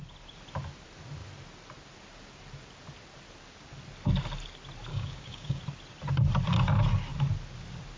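Knocks and bumps through the hull of a fishing kayak as the seated angler shifts and handles gear, over a low rumble. One sharp thump comes about four seconds in, and a cluster of louder bumps follows a couple of seconds later.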